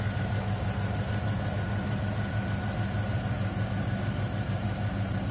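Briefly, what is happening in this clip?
1973 Buick Regal's 350 V8 with a four-barrel carburettor being cold-started after sitting for months.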